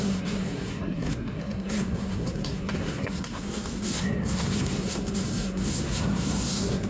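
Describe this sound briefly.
Origami paper rustling and crinkling as it is folded and creased by hand, in many short crackly bursts, over a steady low hum.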